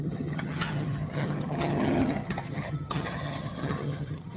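Stunt scooter's wheels rumbling over asphalt, with sharp clacks, about three of them, as the scooter strikes the concrete ledge.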